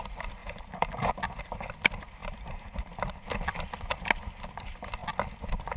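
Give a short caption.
A dog running through dry grass and crop stubble, heard from a camera strapped to its back: a rapid run of footfalls with grass swishing past and irregular clicks from the collar and camera mount.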